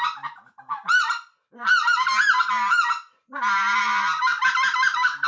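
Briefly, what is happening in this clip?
Redbone 'Orange' short-reed goose call, hand-tuned high, blown in quick runs of honks. The runs come in about nine bursts with short breaks.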